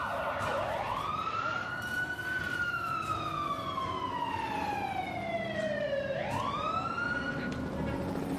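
Emergency-vehicle siren wailing: two quick rises in pitch, the second followed by a long slow fall over about four seconds, then a rise again, over a low rumble. A sharp knock sounds near the end.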